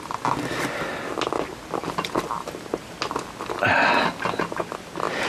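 The serrated edge of a small plastic toy tool sawing and scraping at a plastic toy figure's body, making irregular short clicks and rasps, with one louder rasp a little past three and a half seconds in. The edge does not cut through.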